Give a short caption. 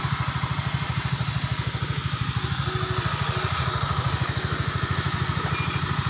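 A motor running steadily.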